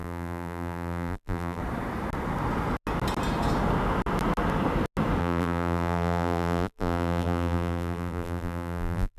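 Low, steady rumble of street traffic heard through a security camera's microphone, swelling in the middle as a vehicle passes, with the audio cutting out for an instant about six times.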